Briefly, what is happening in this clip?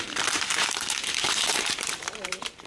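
Small plastic zip-lock bags of diamond painting drills crinkling as they are handled and shuffled.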